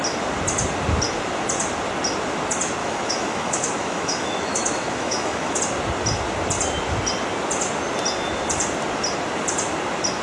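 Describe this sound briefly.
Forest ambience: a steady hiss like wind through leaves.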